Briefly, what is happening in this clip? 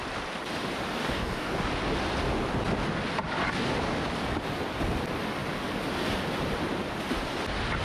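Whitewater creek rapids rushing loudly around a kayak, heard from the boat, with wind buffeting the microphone.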